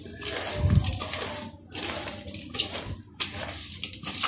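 Moist grated raw potato being tossed and mixed with dry spices by a gloved hand in a plastic bowl: soft, irregular squishing and rustling.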